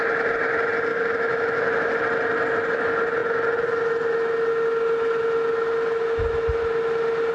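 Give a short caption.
Metal lathe running at speed while turning a shaft down to diameter: a steady whine from the spindle drive with the hiss of the cut, easing slightly in level as it goes.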